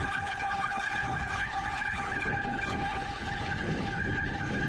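Mountain bike rolling downhill over a crusty snow-covered trail: a continuous rough rumble and rattle from the tyres and bike over the snow, with a steady high-pitched whine from the bike that wavers slightly.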